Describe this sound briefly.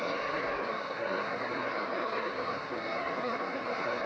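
Light helicopter running on the ground with its main rotor turning: a steady engine and rotor noise with a constant high tone running through it.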